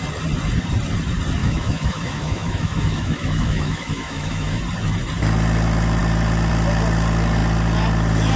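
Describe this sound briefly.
Massey Ferguson GC1723E subcompact tractor's three-cylinder diesel engine running while its backhoe digs.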